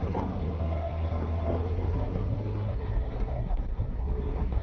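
Motorcycle engine running steadily at low road speed, a low hum under an even rush of wind and wet-road tyre noise.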